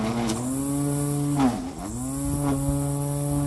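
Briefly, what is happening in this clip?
String trimmer motor running steadily.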